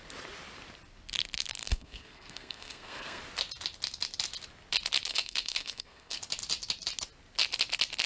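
Close-up crackling and tapping from a hand working right at the microphone, in irregular clusters of sharp clicks, densest about halfway through.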